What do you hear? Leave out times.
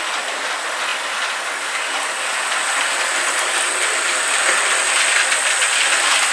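Model trains running on a model railway layout: wheels rattling and clicking over the track with a few sharper clicks.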